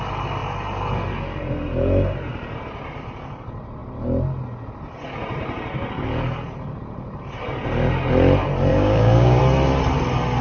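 Vintage snowmobile's two-stroke engine running while the sled is ridden, the revs rising and falling several times. The longest and loudest rev comes about two-thirds of the way in.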